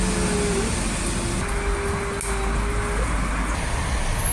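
Steady low background rumble with a faint hum, broken by one sharp click about halfway through and a fainter click near the end.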